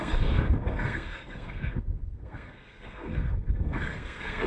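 Wind rushing over a GoPro sealed inside a bowling ball in flight, a loud rushing that swells and fades as the ball tumbles through the air.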